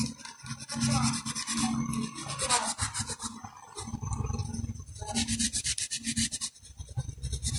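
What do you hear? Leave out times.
Fingers rubbing oil pastel on paper to blend the colours: faint, quick back-and-forth strokes in short runs with brief pauses.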